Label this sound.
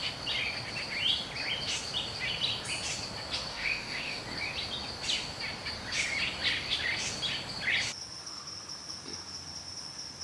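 insects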